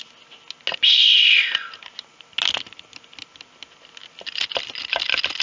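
A short hissing rush about half a second in that fades away, a sharp click, then a quick run of light clicks and taps from small plastic toy figures and a plastic cup being handled on a tabletop.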